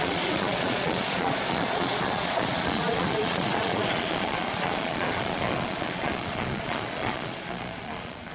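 Southern Railway King Arthur class steam locomotive No. 777 passing close by at low speed, steam hissing and wheels running over the rails. The sound fades as it draws away over the last few seconds.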